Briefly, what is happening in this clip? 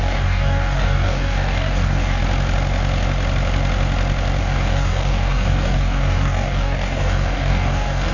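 International Harvester tractor engine idling steadily, with an even, low, regular firing pulse throughout.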